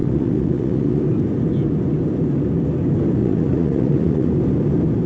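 Steady roar of a jet airliner's engines and rushing air, heard inside the passenger cabin in flight.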